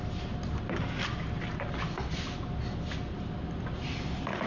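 Scattered light knocks and clicks of tools being handled on a plywood workbench (C-clamp, jigsaw and its cord), with a quick cluster of knocks near the end, over a steady low hum.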